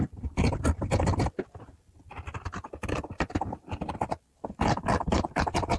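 Scissors snipping through fabric in quick runs of cuts, with a short pause about two seconds in and again near the five-second mark; the middle run is quieter.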